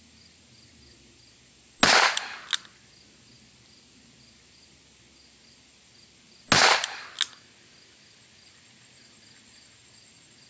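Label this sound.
revolver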